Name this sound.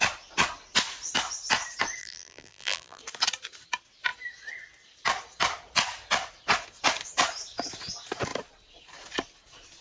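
chopping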